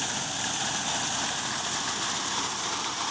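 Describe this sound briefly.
Fiat tractor's diesel engine running steadily as it pulls a reaper through standing wheat.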